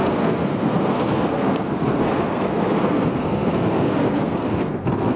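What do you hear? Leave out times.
Strong wind buffeting the microphone, a loud steady rush, mixed with small waves breaking and washing up a sandy beach.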